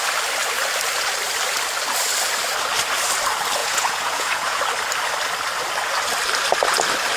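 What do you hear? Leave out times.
Stone pestle pounding black peppercorns in a stone mortar: sharp knocks.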